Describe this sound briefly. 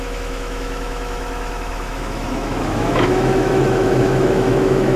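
Cat 265 compact track loader's diesel engine running steadily.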